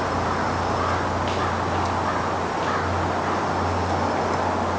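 Steady outdoor background noise: an even rushing hiss over a low hum, with a few faint, scattered ticks.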